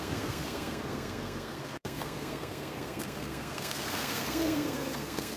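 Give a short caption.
Sea water sloshing and splashing against the hull of a small fishing boat, with the low steady hum of the boat's engine underneath.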